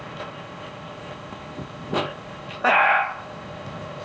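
A household dog barking: a short, faint sound about two seconds in, then one loud bark about three seconds in.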